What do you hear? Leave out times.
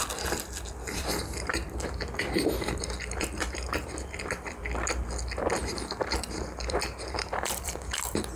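Close-miked chewing of shrimp pizza and its crust: soft wet chewing broken by frequent sharp crunches.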